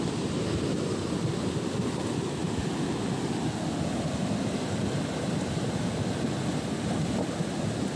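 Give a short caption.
Swollen floodwater rushing and churning in a steady loud roar, with heavy rain falling.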